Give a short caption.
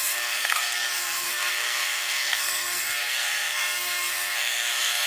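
Table saw running steadily with a low hum while its blade trims the edge of a round blank fed under a horizontal fence, with a few faint knocks.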